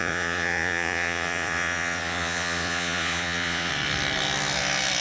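Small moped engine running at a steady, even pitch. It fades slightly near the end.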